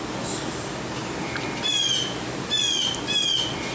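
Blue jay giving three short, harsh, slightly falling calls: one about halfway through and two close together near the end, over steady low background noise.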